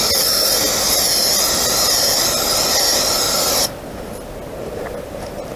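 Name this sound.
spray can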